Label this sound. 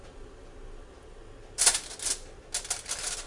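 aluminium foil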